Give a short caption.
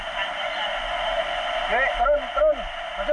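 Muffled, indistinct voices over a steady hiss, with low knocks and bumps throughout.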